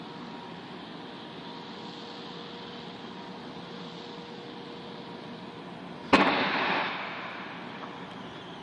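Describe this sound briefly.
Heavy booming bangs from the Jorf Lasfar (JLEC) thermal power plant over a steady hum.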